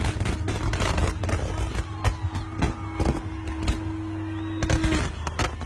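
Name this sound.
fireworks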